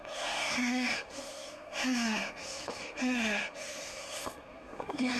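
A person voicing play-fight noises: four breathy huffs, each ending in a short falling grunt, with a sharp click between the second and third.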